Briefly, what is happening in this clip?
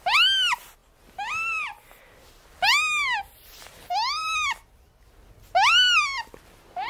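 A series of pitched animal calls, one at a time.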